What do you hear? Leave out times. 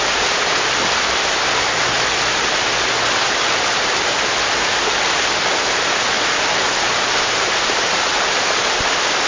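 Waterfall cascading in steps down a mossy rock gully: a steady rush and splash of falling water.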